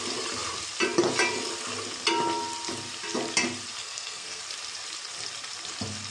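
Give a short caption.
Chopped onions sizzling in hot oil in a steel pot as they are fried toward golden, while a steel ladle stirs them, knocking and scraping against the pot several times with a ringing metallic clink.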